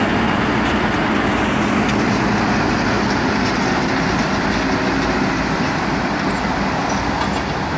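Tractor diesel engine running steadily under load while pulling a reversible plough, fading slightly toward the end.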